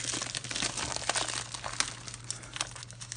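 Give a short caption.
Clear plastic bag crinkling and rustling as it is cut open with scissors and pulled off a small cardboard kit box, with scattered sharp clicks.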